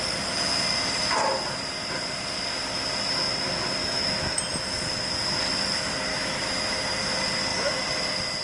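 Mobile crane running steadily while it holds the pump jack on its chains: a constant engine noise with a high-pitched whine over it. It cuts off abruptly near the end.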